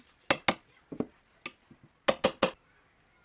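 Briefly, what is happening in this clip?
Metal spoon clinking against a ceramic bowl while mixing cream into mashed banana: a series of sharp, irregular clinks in small clusters.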